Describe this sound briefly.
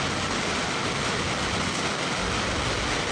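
Stage waterfall firework, a row of hanging spark fountains, spraying sparks downward with a steady rushing hiss.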